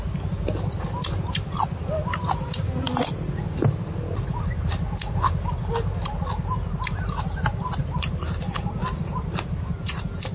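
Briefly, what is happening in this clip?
Close eating sounds: chewing and crunching crispy pork belly and raw vegetables, heard as a run of sharp, irregular clicks and crackles over a steady low rumble.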